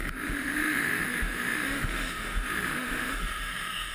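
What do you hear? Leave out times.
Motocross bike engine under race throttle, heard from a camera on the bike.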